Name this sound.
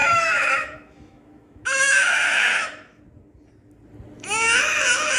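baby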